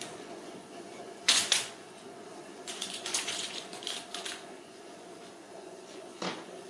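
Ragdoll kittens playing with a string toy on a rug: scattered light clicks and taps, two sharp knocks about one and a half seconds in, a run of quick clicks a second later and one more knock near the end, over a steady low hum.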